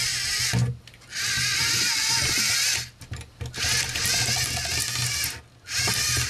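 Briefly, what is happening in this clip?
Lego Mindstorms motors on a radio-controlled rover whirring in repeated bursts, a whine that rises and falls in pitch as the throttle changes.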